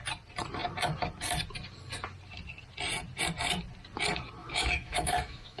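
A small hand carving tool cutting and scraping into cottonwood bark in quick, irregular short strokes, roughly three a second.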